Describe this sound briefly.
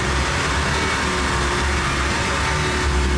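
Boat engines running under way, their pitch rising and falling several times, over a steady rush of water and wind.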